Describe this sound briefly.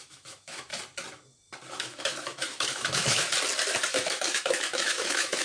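Wire whisk beating eggs and sugar in a plastic bowl, a rapid run of clicking and scraping strokes of the wires against the bowl as the mixture is whipped frothy.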